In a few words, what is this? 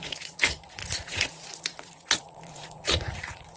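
slime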